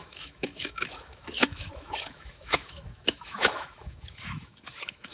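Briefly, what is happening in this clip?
Water splashing and sloshing in the shallows.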